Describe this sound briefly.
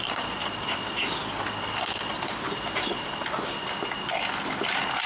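Two cats crunching dry kibble from a metal tray: faint, scattered crunches and clicks that come thicker in the later part.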